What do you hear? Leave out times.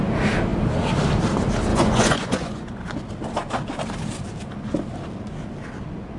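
Cardboard box being handled and its lid opened.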